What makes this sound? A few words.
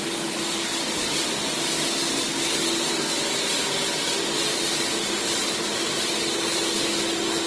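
vacuum cleaner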